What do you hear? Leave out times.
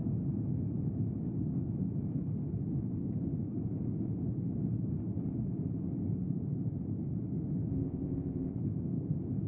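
Steady low rumble inside the cabin of an Airbus A330-200 airliner on the ground, engines running at low power with no rise in level.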